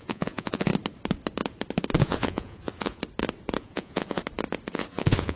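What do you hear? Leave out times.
Fireworks display in full barrage.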